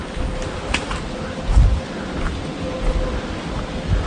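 Soft footsteps and rustling on a leaf-covered woodland trail, with a sharp click about a second in and a soft low thump near the middle.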